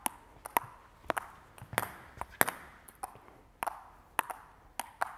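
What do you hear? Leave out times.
Celluloid-type table tennis balls bouncing on the rubber faces of two table tennis paddles, turned between forehand and backhand sides.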